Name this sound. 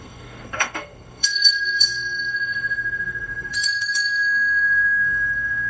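hand bell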